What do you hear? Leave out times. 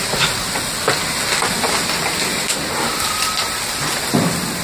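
Irregular footsteps, knocks and creaks on the debris-strewn wooden floor of an abandoned train carriage.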